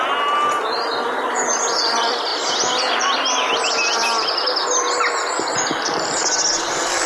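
A chorus of many birds singing and calling at once: dense overlapping chirps, rapid trills and short clear whistles.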